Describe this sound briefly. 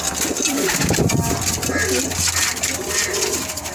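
Domestic pigeons cooing softly in a loft, repeated low calls.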